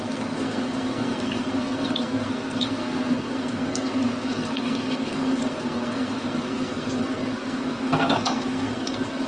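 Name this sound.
frying egg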